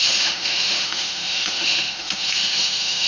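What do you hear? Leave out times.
Sewer inspection camera's push cable being fed down the line, a steady hiss over a faint steady hum, with a handful of short sharp clicks at irregular intervals.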